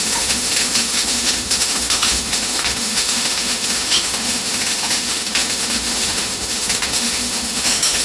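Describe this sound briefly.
Rice frying in a pan on a gas stove, with a steady sizzle while a spatula stirs it, clicking and scraping against the pan many times.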